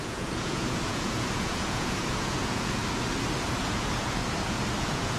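Stream cascading over boulders: a steady, loud rush of water.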